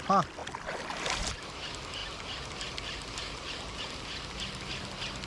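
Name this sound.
fishing reel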